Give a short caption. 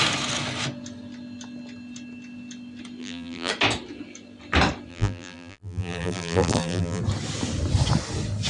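Soft swishing strokes of a silicone pastry brush on rolled lavash on a baking tray, over a low steady hum.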